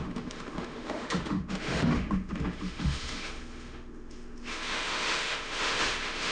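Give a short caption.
Cardboard shoebox being handled and set down.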